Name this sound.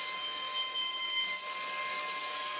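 router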